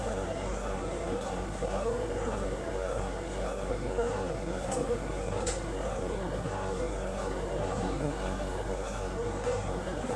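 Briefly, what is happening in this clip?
Steady electrical hum and hiss with one constant mid-pitched tone, like a fan or appliance running.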